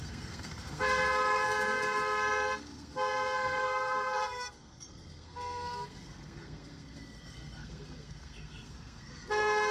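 Two-note vehicle horn honking: two long blasts of about a second and a half each, a short toot about five and a half seconds in, and another near the end. A steady low rumble of road vehicles runs underneath.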